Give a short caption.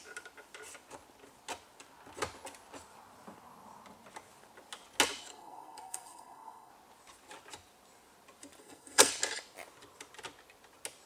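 Irregular plastic clicks and snaps as the 2001 Citroën Xsara's dashboard trim is prised off with a plastic pry tool, with a few sharper snaps as the trim clips pop loose.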